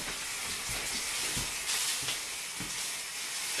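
Thin plastic bag crinkling and rustling as it is handled and pulled on over the head, with a few soft footfalls, over a steady hiss.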